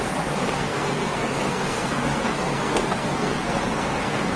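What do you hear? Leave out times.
Steady hiss of heavy rain.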